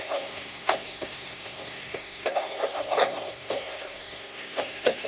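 Pork pieces frying in their own rendered fat in a wok, sizzling steadily, while a metal spatula stirs them and clinks and scrapes against the pan now and then.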